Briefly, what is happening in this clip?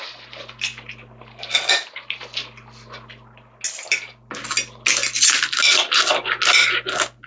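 Metal knife and fork clinking and scraping against a ceramic plate while cutting up and eating a fried breakfast.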